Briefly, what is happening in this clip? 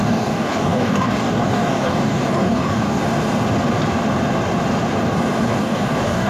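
JCB backhoe loaders' diesel engines running steadily while the backhoe arm digs soil and rock.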